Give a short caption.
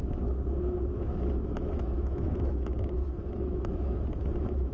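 Steady, loud wind and road rush on the microphone of a camera travelling along an asphalt road.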